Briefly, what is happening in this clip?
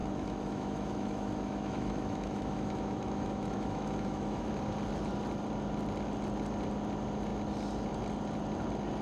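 Steady engine drone and road noise heard from inside a moving road vehicle travelling at an even speed; the engine hum holds one pitch throughout.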